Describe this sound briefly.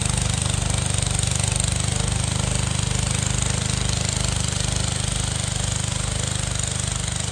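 Engine of a 1960 Snow Bird walk-behind snowblower running steadily.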